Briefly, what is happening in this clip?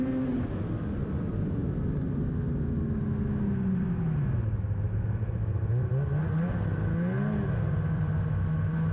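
2000 Ski-Doo Summit 800 snowmobile's two-stroke twin engine running under way, its pitch rising and falling with the throttle.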